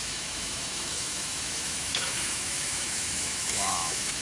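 Sauced meat sizzling on a hot flat-top griddle: a steady hiss, with one sharp click about two seconds in.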